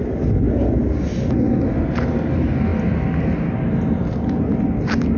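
Steady low rumble of wind on the microphone and tyre noise from an electric bike riding along a paved path.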